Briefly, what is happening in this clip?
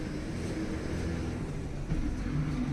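Road traffic.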